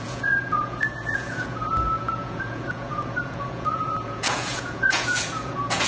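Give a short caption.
A person whistling a slow, wandering tune over a steady low hum.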